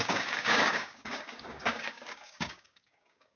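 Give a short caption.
Close handling noise of a handheld camera moving through a tight rock crevice.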